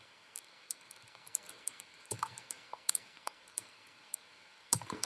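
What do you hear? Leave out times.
Typing on a computer keyboard: quick runs of key clicks in several bursts, with short pauses between them.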